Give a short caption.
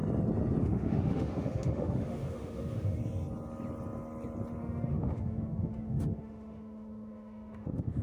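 Yamaha 80 outboard motor on a Plancraft Sabre speedboat accelerating away.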